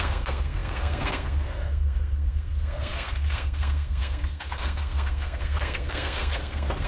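Sheets of paper rustling and being handled in short irregular bursts, over a steady low hum.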